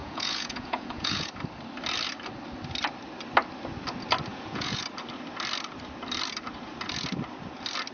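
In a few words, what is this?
ratchet wrench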